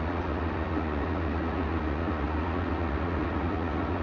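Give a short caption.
Bergepanzer 2 armoured recovery vehicle's MTU V10 multi-fuel diesel engine idling steadily, a constant low, heavy drone.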